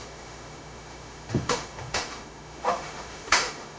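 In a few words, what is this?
handled hardware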